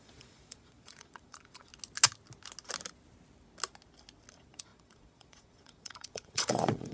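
Clear packing tape being handled and snipped with small flush cutters: scattered sticky crackles and sharp clicks, the sharpest about two seconds in, with a longer rustling crackle near the end.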